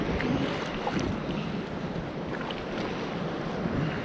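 Choppy shallow seawater sloshing and splashing around a wading person's legs, with wind buffeting the microphone.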